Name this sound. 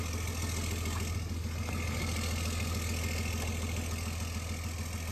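diesel engine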